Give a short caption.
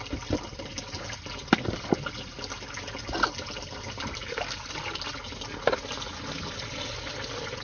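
Water running steadily, with scattered light knocks and clicks.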